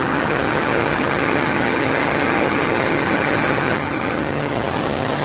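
Cabin noise of a light propeller aircraft in flight: a steady engine and propeller drone with a low hum under loud rushing air, dipping slightly about four seconds in.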